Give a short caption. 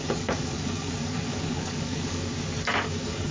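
Meat frying in a pan on low heat, a steady sizzle, with its fat still rendering out.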